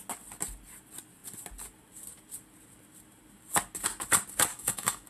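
A deck of cards being shuffled by hand. Scattered card flicks come first, then a quick, dense run of shuffling clatter about three and a half seconds in.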